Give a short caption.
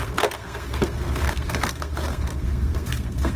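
Latex balloons squeaking and rubbing as gloved hands twist and wrap them together, in short, irregular creaks over a steady low hum.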